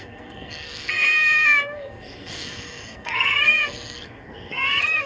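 Bengal kitten calling loudly at birds outside the window, three calls in a row. The first is the longest, and the last two are shorter with a quavering, trilling pitch.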